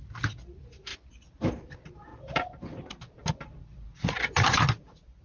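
Scattered clicks and knocks of plastic parts being handled on an opened electric fan heater, with a louder clatter lasting under a second about four seconds in.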